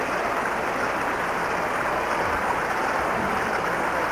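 Steady rush of splashing water from a fountain, its jet falling into a basin.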